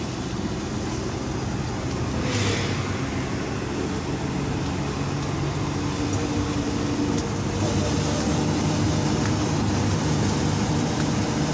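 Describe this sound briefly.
Road vehicle driving along a road.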